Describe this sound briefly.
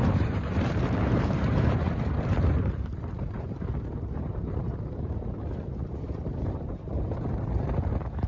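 Wind rushing over the microphone from an open-roof safari vehicle moving along a gravel road, with the vehicle's engine and tyres on gravel running underneath.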